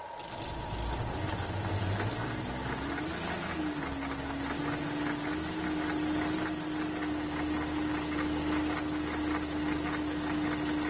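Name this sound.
metal lathe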